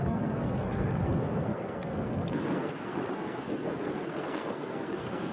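Wind buffeting the microphone in a steady low rush, with a few faint high bird chirps near the start.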